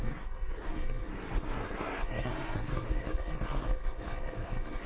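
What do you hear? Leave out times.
Jet airliner on approach to land, its engines giving a steady rushing rumble.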